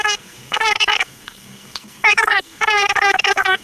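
A cat meowing faintly four times, the last call the longest.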